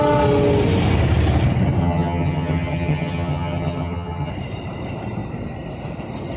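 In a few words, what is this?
train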